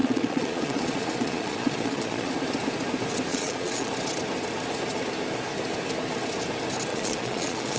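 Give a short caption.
Light aircraft's piston engine running steadily at low taxi power, heard from inside the cockpit with the propeller turning.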